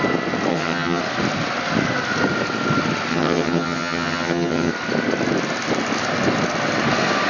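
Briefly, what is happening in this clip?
Mitsubishi BD2G II small bulldozer's diesel engine running steadily as it works, with a high wavering whine over it.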